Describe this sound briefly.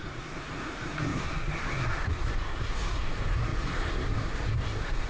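A pot of octopus boiling hard on the stove, a steady low rumble with hiss.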